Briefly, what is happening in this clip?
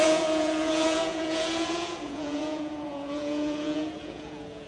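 Motorcycle engine held at high revs in one steady high note as it passes.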